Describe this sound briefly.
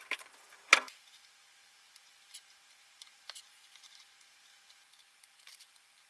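Handling noise from soldering tools and the metal preamp chassis being picked up and moved about on a wooden bench.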